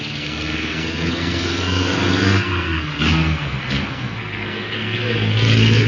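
A motor vehicle's engine running past, swelling in loudness about two and a half seconds in and again near the end, with two short sharp noises in the middle.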